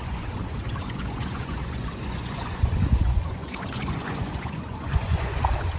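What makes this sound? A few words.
water splashing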